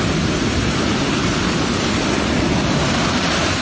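Small ocean waves breaking and washing up the beach in a steady surf wash, with wind buffeting the microphone and adding a low rumble.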